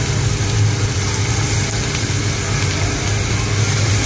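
Flour-coated mandeli (golden anchovy) gently sizzling in shallow hot oil in a frying pan over a low flame, an even hiss with a steady low hum underneath. The sound drops slightly near the end.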